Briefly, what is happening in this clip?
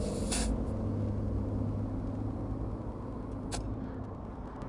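A motor vehicle engine idling steadily.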